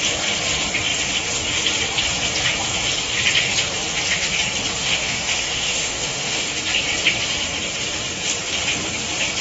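Hard rain pouring steadily, an even hiss of drops.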